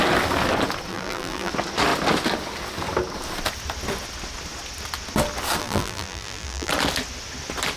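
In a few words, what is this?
rooster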